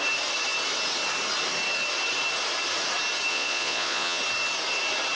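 Handheld cordless electric blower running at full speed: a steady high whine over a rush of air. Near the end the motor spins down and the whine falls in pitch.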